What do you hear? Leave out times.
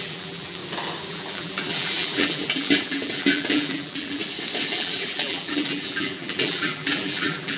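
Egg fried rice sizzling in a hot wok while a metal ladle stirs it, scraping and clanking against the pan in many short strikes. A steady low hum runs underneath.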